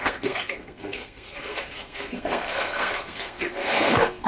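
Cardboard box and plastic packaging rustling and crinkling in the hands as it is worked open, in irregular scrapes with a louder one about four seconds in.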